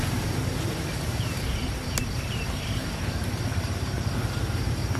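A steady low outdoor rumble, with a few sharp crunches from a cat chewing dry kibble, the crispest about two seconds in. A couple of short faint high chirps come through just before and after it.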